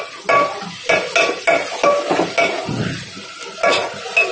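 White plastic spatula stirring and scraping softened onions, tomatoes and ginger-garlic paste frying in oil in a pot: quick scrapes and knocks, about three a second with a short lull past the middle, over a steady sizzle. The masala is being sautéed until its aroma comes up.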